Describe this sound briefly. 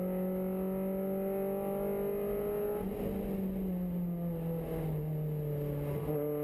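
MG Metro race car's four-cylinder engine at high revs, heard from inside the cabin. Its pitch climbs slowly and steadily under acceleration and falls abruptly a few times.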